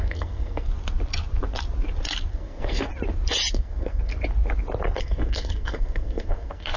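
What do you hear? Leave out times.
Close-miked eating sounds: crisp bites and chewing of baked bread rolls dipped in a thick purple sauce, with many irregular crunching clicks.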